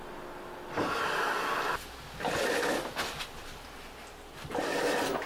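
Washing machine filling with water in three rushing spurts, up to about a second long, some beginning with a light knock as the solenoid fill valves open and slam shut. This is the slight water hammer left after spring-piston water hammer arrestors were fitted to the supply lines.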